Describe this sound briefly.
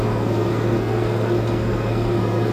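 Log skidder's diesel engine running at a steady speed, heard from the operator's cab, with a constant low drone and fainter steady whining tones above it.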